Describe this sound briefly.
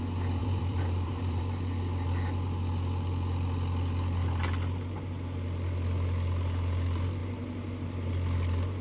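JCB 3DX backhoe loader's diesel engine running steadily while the backhoe arm digs and lifts soil, the engine note dipping briefly a few times as the load changes. A couple of short knocks are heard along the way.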